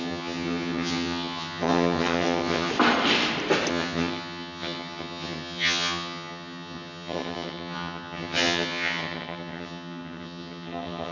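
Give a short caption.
Footsteps scuffing and crunching over a debris-strewn floor, with irregular knocks and thumps.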